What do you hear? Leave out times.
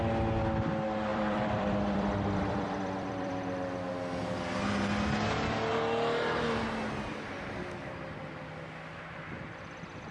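Federal Signal 2001-SRNB single-tone chopper siren winding down after its Alert signal, its tone falling slowly and fading away as the rotor coasts to a stop.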